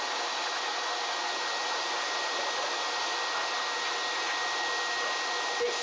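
A vacuum's motor running steadily: a loud, even rushing noise with a thin constant whine, turned on a puppy during grooming.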